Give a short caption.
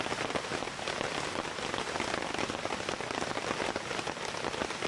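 Heavy rain falling steadily on the tent, a dense, even patter of drops.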